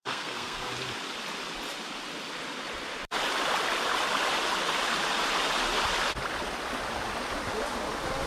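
Steady rushing of flowing stream water, starting abruptly after half a second of silence, with sudden jumps in level about three and six seconds in.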